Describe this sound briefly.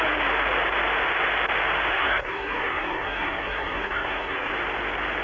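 Steady hiss of an open radio communication channel.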